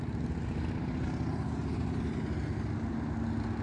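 Motorcycle engines running as motorcycles ride past on the road, a loud, steady low engine note with another bike's higher note joining about three seconds in.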